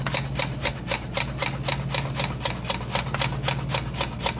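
Peeled potato being pushed rapidly back and forth across a Japanese mandoline blade, a quick even scrape-and-slice about five strokes a second as it cuts very thin slices of 1 to 1.5 millimetres. A steady low hum runs underneath.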